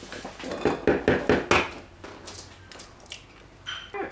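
Eggs tapped against the rim of a plastic mixing jug and cracked open: a quick run of about five sharp taps about a second in, then a few fainter clicks of shell.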